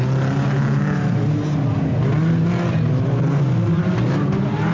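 Several stock cars of the up-to-1800 cc class racing, their engines running hard together, the overlapping engine notes rising and falling as the drivers accelerate and lift.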